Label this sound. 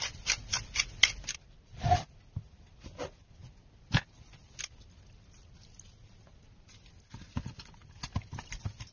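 knife chopping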